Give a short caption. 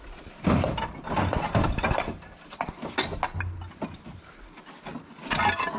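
Roof tiles clinking and knocking against one another and the trailer as they are loaded by hand into a small box trailer. It comes as irregular clatter.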